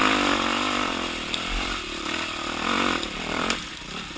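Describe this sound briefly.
Dirt bike engine revving up and falling back in repeated surges as the bike is ridden along a rough woods trail, with sharp knocks and clatter scattered throughout.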